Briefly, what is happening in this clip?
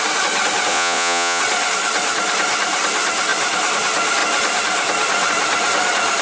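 Airless paint sprayer spraying wall paint: a steady hiss from the gun's tip over a steady mechanical hum.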